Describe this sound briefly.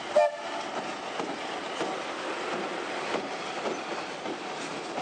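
A VL8m eight-axle DC electric locomotive and its long freight train of open wagons rolling past at speed: a steady rolling noise with a rapid clickety-clack of wheels over rail joints.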